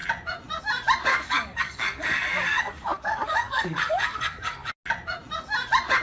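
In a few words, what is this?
laughter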